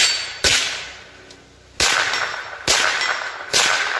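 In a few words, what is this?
rifle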